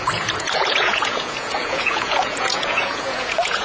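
Water sloshing and splashing, with many small irregular splashes and drips.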